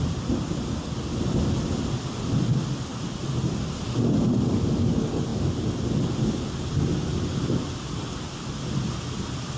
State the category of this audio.
Sound effects > Natural elements and explosions